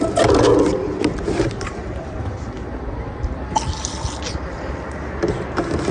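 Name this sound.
street noise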